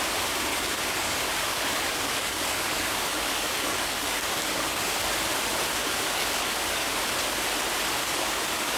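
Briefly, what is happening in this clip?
Small mountain waterfall pouring into a rock pool.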